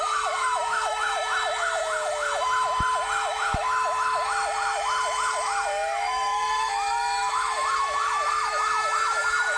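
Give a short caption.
Fire engine sirens sounding together in several patterns at once.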